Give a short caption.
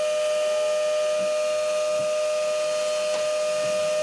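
Canister vacuum cleaner running steadily: its motor gives a high, even whine over the hiss of air drawn through the hose and floor nozzle.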